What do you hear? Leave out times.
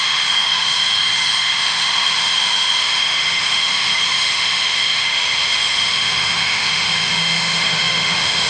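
A McDonnell Douglas F-15E Strike Eagle's twin Pratt & Whitney F100 turbofan engines running at taxi power as the jet rolls past: a loud, steady, high-pitched whine with a low hum underneath.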